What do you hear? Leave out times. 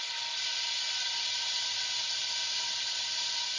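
Rig-mounted diamond core drill motor switched on and running steadily with a hissing whine, its 350 mm core bit turning in the lowest gear.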